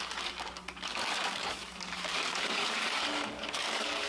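Tissue paper rustling and crinkling in several bursts as a sneaker is pulled out of its paper wrapping in a shoebox.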